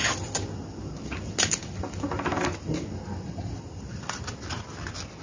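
Masking tape being torn from the roll and pressed down onto paper by hand: faint rustling with scattered small crackles and clicks.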